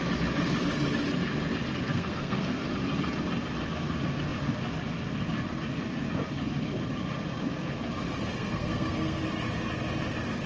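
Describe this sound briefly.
N gauge model train running on the track.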